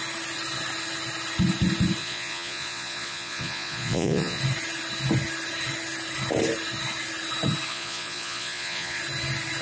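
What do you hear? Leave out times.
Electric hand mixer running steadily, its beaters whipping eggs and powdered sugar in a bowl, with a dozen or so irregular knocks along the way.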